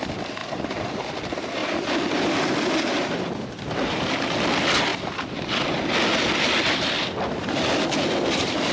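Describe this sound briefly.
Heavy wind buffeting the microphone while riding downhill at speed on snow, with the rush of sliding and irregular scrapes as edges bite the snow.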